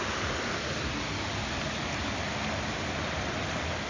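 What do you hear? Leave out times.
Ocean surf washing in and out at the water's edge: a steady rushing noise with no distinct splashes or breaks standing out.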